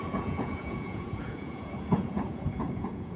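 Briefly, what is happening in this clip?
Siemens Desiro HC double-deck electric multiple unit rolling slowly into the station.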